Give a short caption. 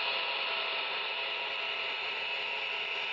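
HO scale model freight train rolling past, its cars' wheels running on the rails with a steady rattling whir that slowly fades.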